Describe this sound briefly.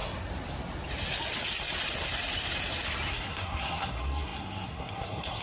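A peacock's feathers rustling as it displays its fanned train, with scattered short clicks.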